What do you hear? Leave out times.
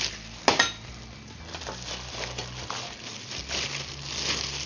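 White plastic wrapping rustling and crinkling as it is pulled off a perforated stainless-steel fuel pan.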